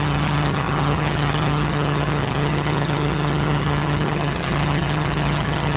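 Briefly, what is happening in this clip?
Troy-Bilt Pony lawn tractor's engine running steadily as the tractor drives across the lawn.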